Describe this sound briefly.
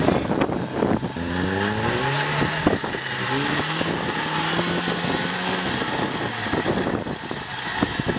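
Jeep Wrangler's engine revving in repeated pulls, its pitch climbing through each pull and dropping back between them, as the off-road 4x4 works its way up a sand mound.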